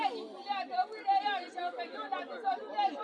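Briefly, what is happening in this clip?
A man speaking into a hand microphone, his voice amplified, over the chatter of a crowd.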